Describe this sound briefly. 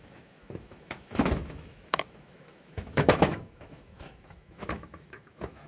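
Irregular footsteps of rubber boots knocking on corrugated steel roofing sheets.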